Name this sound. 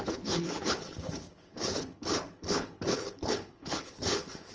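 scrub brush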